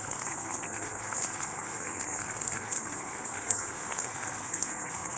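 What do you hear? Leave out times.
Tomato broth with wheat boiling in a large stainless steel pot on the stove: a steady bubbling hiss with scattered small pops.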